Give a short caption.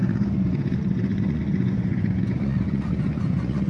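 Rally car engines running at idle in a queue, a steady low drone.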